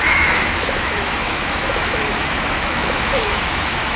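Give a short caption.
Birds calling.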